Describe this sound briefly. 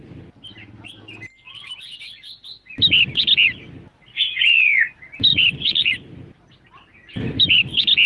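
Female red-whiskered bulbul singing.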